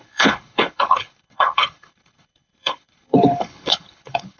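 A series of short knocks and clicks as a plastic food processor bowl is lifted off its base and chopped cranberry relish is spooned out of it into a ceramic serving dish.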